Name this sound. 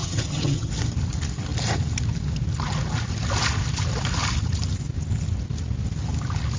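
mud sloshing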